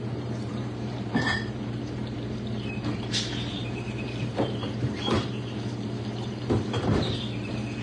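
Spice jars clicking and knocking as they are taken from and put back on a cabinet spice rack and handled: a handful of separate short knocks, the loudest about seven seconds in, over a steady low hum.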